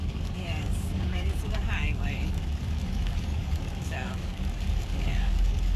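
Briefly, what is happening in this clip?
Steady low rumble of a car's engine and tyres heard from inside the cabin while driving at highway speed.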